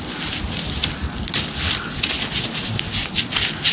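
Gloved hands digging and rummaging through loose soil and dry sweet potato vines, with scattered small crackles and one sharper click about one and a half seconds in.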